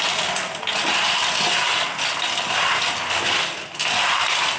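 Hands scooping and rubbing dry, crisp fried South Indian mixture (sev, boondi, peanuts, roasted gram) in a stainless steel bowl, the pieces rustling and rattling against each other and the steel in swells about once a second. The mixture is being worked by hand to coat it with the chilli powder and salt.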